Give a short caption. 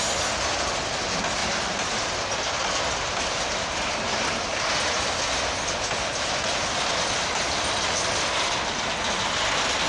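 Freight train wagons rolling past close by, their wheels clicking over the rail joints in a steady clickety-clack with frequent sharp clicks.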